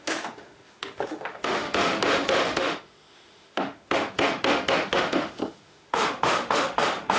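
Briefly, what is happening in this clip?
Hand saw cutting tenons in a wooden board with quick back-and-forth strokes.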